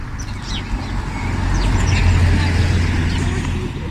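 Outdoor street ambience: a low rumble that swells and fades over a few seconds, with a few faint bird chirps.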